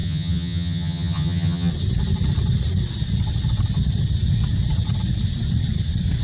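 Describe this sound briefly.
Steady outdoor ambience: a constant low rumble and a steady high-pitched hiss.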